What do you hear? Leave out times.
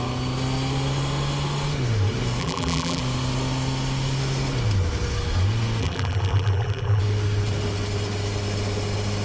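Honda CB1000R's inline-four engine, close-miked on the bike while riding: it pulls away through the gears.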